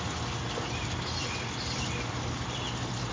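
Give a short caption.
Water trickling steadily into a garden pond, with a few small splashes from ducks feeding in the water.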